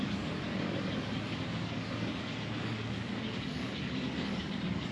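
Steady low rumbling outdoor background noise, even throughout, with no distinct events.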